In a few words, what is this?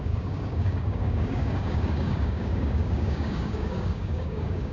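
freight train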